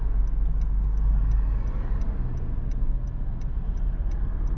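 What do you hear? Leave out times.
Car driving in city traffic, heard from inside: a steady low road and engine rumble.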